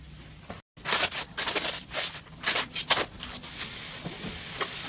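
Cardboard packaging and flat-pack furniture panels being handled: rustling, scraping and knocks as the box is opened and a panel is pulled out. It is busiest just after a brief dropout about a second in, then settles to lighter handling noise.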